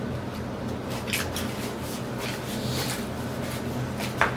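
Soda being sipped through a straw from a paper fountain cup: soft, scattered slurping and swallowing mouth sounds, with one sharper short click near the end, over a steady low hum.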